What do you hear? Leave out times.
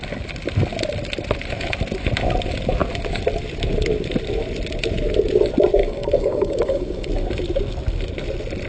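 Underwater ambience of water moving over a diver's camera housing during a freedive ascent.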